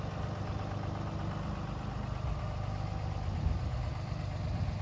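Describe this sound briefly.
Ram 2500's 6.7-litre Cummins turbo-diesel inline-six idling steadily.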